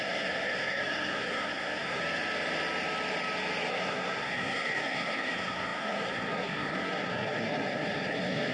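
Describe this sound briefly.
Model Class 158 diesel multiple unit pulling away and running past along the track.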